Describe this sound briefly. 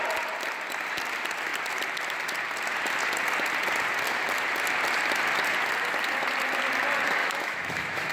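Steady applause: a crowd and a line of players clapping their hands.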